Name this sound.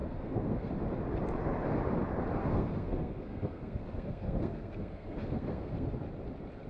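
wind noise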